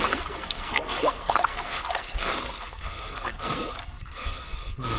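Water sloshing and trickling, with small splashes, as people move through shallow water.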